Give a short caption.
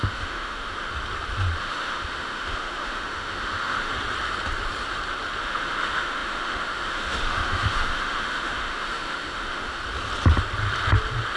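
Whitewater rapids of an alpine river rushing past a kayak, a steady hiss of water with scattered low thumps.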